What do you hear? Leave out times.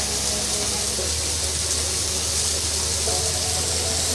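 Steady sizzling of food frying in a pan on the stove, over a low steady hum.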